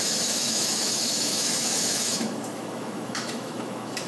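Kitchen faucet running water into a plastic shaker bottle, a steady rush that shuts off abruptly about two seconds in, followed by a few light clicks.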